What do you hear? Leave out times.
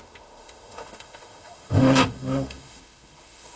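Hydraulic floor jack being worked under a car.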